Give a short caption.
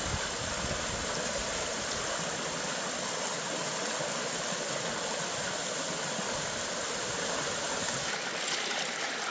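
A shallow stream running over rocks.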